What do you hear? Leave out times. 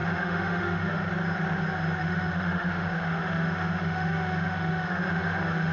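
DJI Phantom quadcopter's electric motors and propellers in flight, a steady hum with a few fixed tones, picked up by a GoPro in a waterproof housing mounted on the drone.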